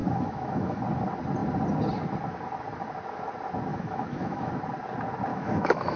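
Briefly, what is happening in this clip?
Strong wind buffeting the microphone.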